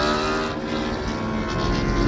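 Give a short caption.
Vehicle engines revving and passing, the pitch rising and falling several times over a constant low rumble.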